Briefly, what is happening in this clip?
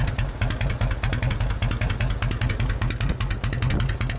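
Harley-Davidson V-twin motorcycle engine idling steadily with an even, pulsing beat through very long fishtail mufflers.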